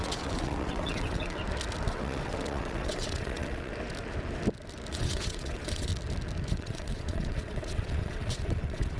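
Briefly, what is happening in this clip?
Wind buffeting the microphone of a camera travelling along a road, with rumble and rattling from the ride.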